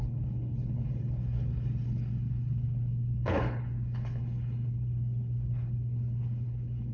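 A steady low hum of room noise, broken a little under three and a half seconds in by one short, sharp clack that is the loudest thing heard, with a few faint ticks around it.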